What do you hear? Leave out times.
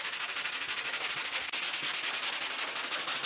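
Hand block sanding of body filler on a car fender: 100-grit sandpaper on a Dura Block scraping back and forth.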